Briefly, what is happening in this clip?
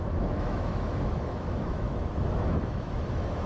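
Outdoor condensing unit of a Trane split-system air-cooled heat pump running steadily just after start-up, its compressor and condenser fan giving a constant low noise.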